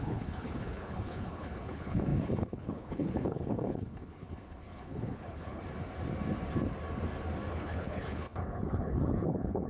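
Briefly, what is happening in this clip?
Passenger train running, heard from on board: a steady rumble of wheels and coach on the rails.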